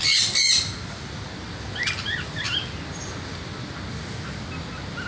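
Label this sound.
parrot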